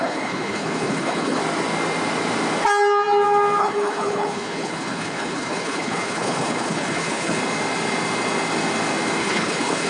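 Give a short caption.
R68 subway train standing at the platform.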